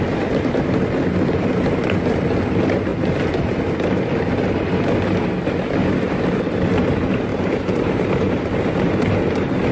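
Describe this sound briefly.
A burning firework factory's stock of fireworks going off all at once: a dense, unbroken barrage of bangs and crackling over a continuous rumble.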